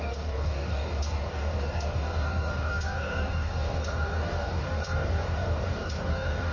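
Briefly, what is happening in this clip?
Large diesel-electric road locomotive standing and idling: a steady low throb with a whine that drifts slowly up and down in pitch.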